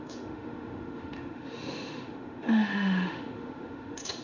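A woman breathing out audibly through closed lips, with a short, low 'mm' hum about three seconds in, and a sharp wet mouth click near the end.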